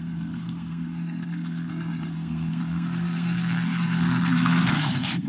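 Gyroplane engine running steadily at power and growing louder on its takeoff run. Near the end comes a loud rushing, scraping noise as the gyroplane rolls over and its rotor hits the ground, and the engine note breaks off.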